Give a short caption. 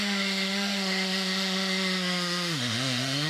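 Chainsaw running rough and uneven.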